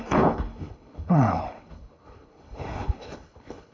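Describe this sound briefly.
A man breathing hard while jogging on the spot.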